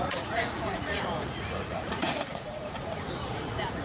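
Rattan sparring weapons striking in armoured combat: a sharp knock about a third of a second in, then a louder double knock a little past halfway, over faint distant voices.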